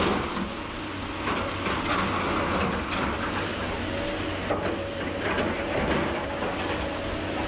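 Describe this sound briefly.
JCB tracked excavator running steadily with a constant low hum and a steady whine, while its raised bucket scrapes the cliff face. Loosened soil and stones rattle down in many irregular small crunches and knocks.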